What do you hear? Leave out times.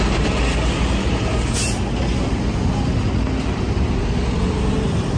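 Road traffic on a street: a steady rumble of passing vehicles.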